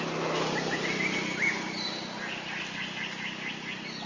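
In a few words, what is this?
animal calls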